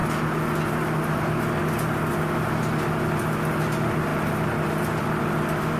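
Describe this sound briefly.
Circular sawmill machinery running with a steady loud drone.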